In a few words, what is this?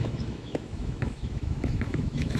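basketball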